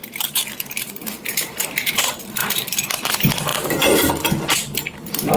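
Steel handcuffs clinking and clicking as one cuff is unlocked from a wrist and locked onto a metal bench bar.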